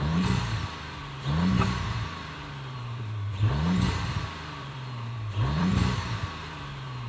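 Audi B9 S4's turbocharged 3.0-litre V6 free-revved four times while standing, breathing through a newly fitted carbon-fibre cold-air intake. Each rev rises quickly and falls back slowly, about two seconds apart, with a rush of intake and turbo induction noise on each rise.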